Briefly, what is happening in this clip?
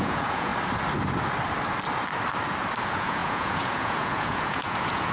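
Steady outdoor background noise with scattered light clicks and jingles: sandal footsteps on asphalt and a leashed dog's gear as handler and dog walk.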